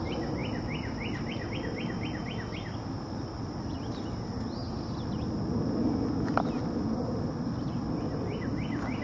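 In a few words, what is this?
bird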